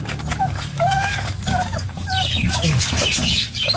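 A wet Labrador puppy whimpering in a string of short, high whines during a bath she dislikes and is trying to escape. A short hissy noise comes about two and a half seconds in.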